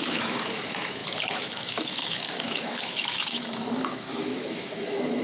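Water poured from a jug into a stainless steel pan of tomato and guajillo chile sauce, splashing into the sauce, with light knocks of a wooden spoon stirring against the pan. The pouring stops about three and a half seconds in.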